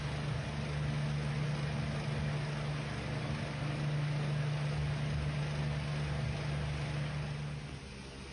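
A steady low hum with a faint hiss above it, easing about once a second, that drops away about seven and a half seconds in.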